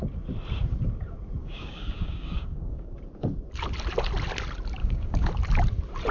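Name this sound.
fish splashing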